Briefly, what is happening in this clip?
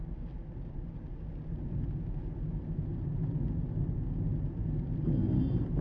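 Car driving on a wet road, heard from inside the cabin.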